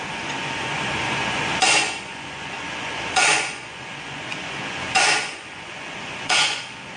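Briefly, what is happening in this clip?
Hammer blows on a steel cold chisel held against a flat steel bar, each strike a sharp metallic clank with a short ring.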